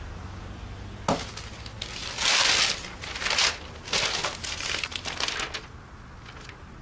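A newspaper rustling and crackling as its pages are handled and opened out, in a run of strokes over about four seconds, loudest in the middle.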